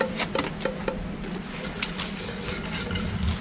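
Irregular crackles and pops from a small coal cooking fire heating butter in a frying pan on a wire grate over the coals.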